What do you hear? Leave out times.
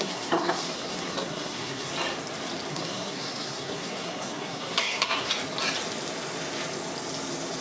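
Beef shanks sizzling as they fry in butter and oil in a stainless steel stockpot, with a few sharp clicks of metal tongs against the pot as the pieces are lifted out.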